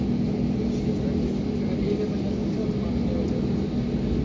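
Airbus A320neo cabin sound while taxiing: the engines' steady hum over a low rumble.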